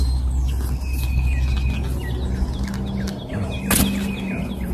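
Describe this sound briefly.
A few sharp knocks from a shovel and a PVC water pipe being worked in a dirt trench, over a low steady rumble. Faint bird chirps sound in the background.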